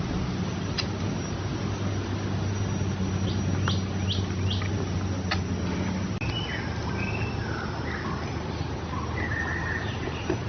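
Birds calling in the forest: a run of four quick rising chirps about three seconds in, then warbled calls, over a steady low hum, with a few sharp clicks.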